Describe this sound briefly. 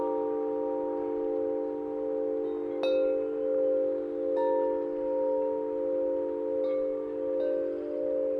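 Wind chimes ringing.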